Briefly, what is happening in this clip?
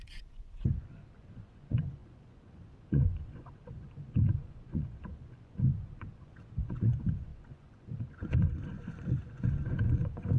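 Knocks and thumps on a plastic fishing kayak's hull, picked up by a camera mounted on the boat.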